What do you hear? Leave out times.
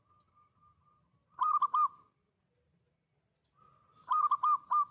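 Zebra dove (perkutut) singing loudly in four bursts of rapid staccato coos, a few notes each.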